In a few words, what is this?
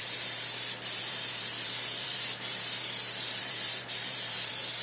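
spray can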